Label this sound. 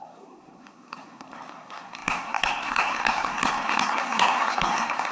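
applause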